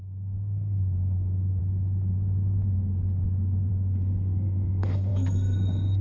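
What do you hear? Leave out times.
Cabin noise of a Pontiac Grand Prix at steady cruise.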